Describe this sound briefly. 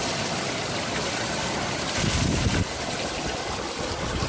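Muddy floodwater rushing in a torrent down a street during heavy rain: a loud, steady rushing noise, with a few brief low bumps.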